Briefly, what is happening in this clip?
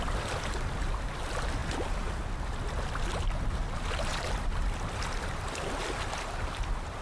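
Repeated strokes of a drawing tool scratching across paper, coming in uneven swells.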